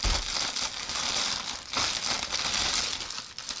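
Clear plastic packaging crinkling and rustling in spells as a bagged scarf is handled and pulled out, with one sharp knock about a quarter second in.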